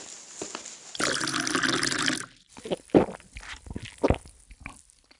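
Liquid pouring for about a second, followed by a few sharp knocks.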